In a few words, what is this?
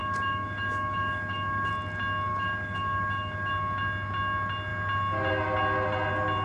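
train horn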